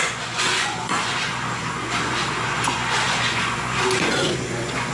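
Pot clatter: a few sharp knocks and clinks of an aluminium saucepan and metal utensils against the stove, the loudest just after the start and others spaced about a second or more apart, over a steady hiss.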